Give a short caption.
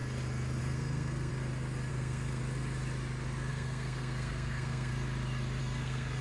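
Engine of a remote-controlled riding lawn mower running steadily as it drives across the grass, one even, unchanging hum.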